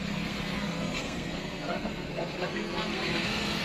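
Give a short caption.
Road traffic passing close by: a motorcycle and cars going past, a steady noise of engines and tyres on the road.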